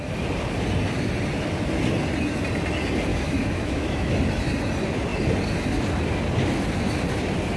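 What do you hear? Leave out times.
BNSF freight train led by two GE diesel locomotives.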